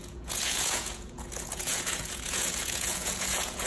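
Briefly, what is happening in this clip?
Handling noises from an iPad case and a plush sleeve being worked with the hands: irregular rustling, crinkling and scraping of fabric and plastic, with a few sharp knocks.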